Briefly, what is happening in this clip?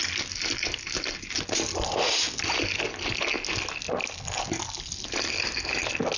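Close-miked slurping and chewing of spicy stir-fried instant noodles.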